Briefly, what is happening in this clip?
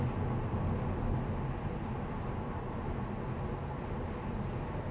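Steady road and engine noise heard from inside the cabin of a 2008 Saab 9-5 2.3t cruising at about 105 km/h on a motorway, mostly low tyre rumble.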